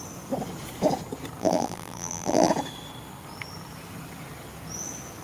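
Monkey giving four short, low calls about half a second to a second apart, the last the loudest. Thin high bird calls, each falling slightly, sound now and then in the background.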